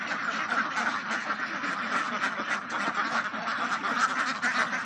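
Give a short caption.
A large flock of domestic ducks quacking all at once: a dense, unbroken din of many overlapping calls that stays at a steady level throughout.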